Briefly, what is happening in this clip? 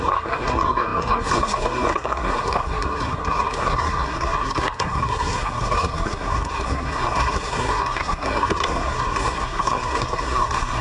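John Deere disc harrow working corn-stalk ground behind a John Deere 4850 tractor: a steady clattering rattle of the disc gangs and frame, with the tractor's diesel running and a constant tone throughout.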